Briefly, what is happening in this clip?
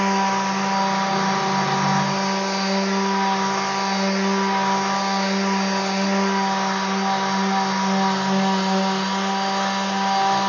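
Worx WX822 cordless detail sander, a brushed-motor tool, running steadily at one constant pitch while sanding wood with an 800-grit pad.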